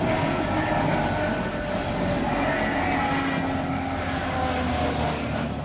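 Tractor-driven sawdust making machine (wood crusher) running while it grinds waste wood: a steady, loud mechanical noise over the tractor's diesel engine working under load, with a whine that wavers in pitch.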